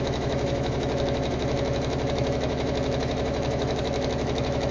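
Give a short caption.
Sewing machine stitching a seam.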